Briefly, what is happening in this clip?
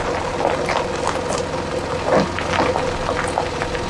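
Mitsubishi Fuso Canter 4x4 truck's engine running with a steady low hum as the truck reverses slowly over gravel, with scattered small clicks and crackles of stones popping under the tyres.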